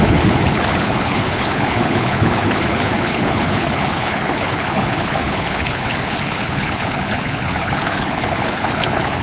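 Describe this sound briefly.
Steady rain falling.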